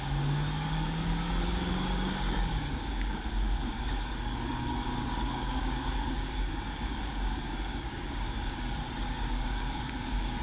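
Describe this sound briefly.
Chevrolet C6 Corvette small-block V8 through a Magnaflow exhaust, heard up close between the tailpipes: it idles, is blipped in a few quick revs.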